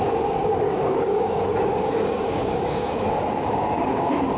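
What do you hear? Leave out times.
London Underground Victoria line train running through the tunnel, heard from inside the carriage.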